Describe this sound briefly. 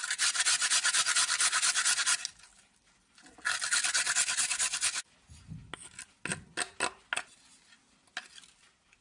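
Something grated on a metal box grater.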